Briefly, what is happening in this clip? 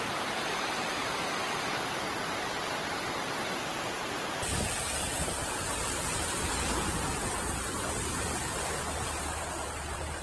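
Rushing floodwater, a steady wash of noise.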